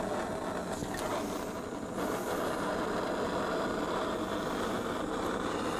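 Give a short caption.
Handheld gas blowtorch burning with a steady blue flame, a continuous rushing hiss, warming a motorcycle wheel hub so a dust seal will seat.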